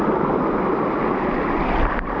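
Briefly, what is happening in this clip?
Mountain stream water rushing over rocks in a steady loud hiss.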